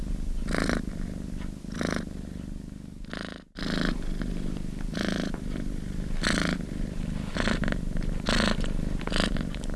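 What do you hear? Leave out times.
House cat purring steadily and close up, with frequent short rasps over a continuous low rumble.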